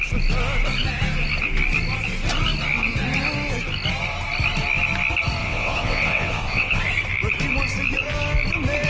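A chorus of frogs croaking steadily and continuously, with a low hum underneath.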